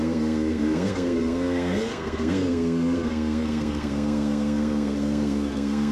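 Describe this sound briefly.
A vehicle engine running under way, its pitch rising and falling again and again as the throttle is opened and closed.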